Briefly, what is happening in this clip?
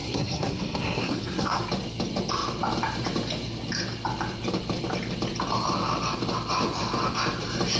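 Pot of eggs boiling on the stove, giving off irregular clicks and rattles over a low steady hiss.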